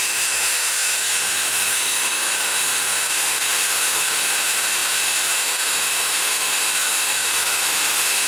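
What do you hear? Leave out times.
Die grinder with a long-shank bit running inside a small-block Chevy cylinder head's cast-iron exhaust port, grinding metal to blend the port trenches together.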